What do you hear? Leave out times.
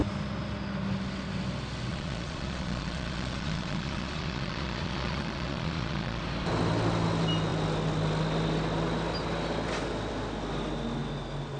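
Schlüter Profi Trac 3500 TVL tractor's 11.5-litre MAN diesel engine working under load, pulling a five-furrow plough, with a steady high whine over the engine note in parts.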